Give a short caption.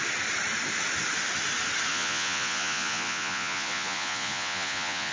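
Steady rush of water from a waterfall and the stream below it, an even hiss with no change.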